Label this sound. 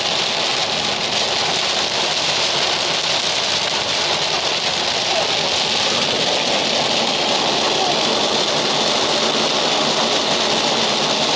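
vehicle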